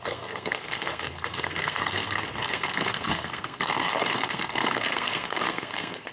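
Large kraft-paper sack being pulled and torn open at the top, the stiff paper crackling and rustling with many sharp crinkles.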